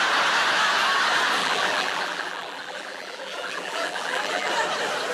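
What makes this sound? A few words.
audience laughter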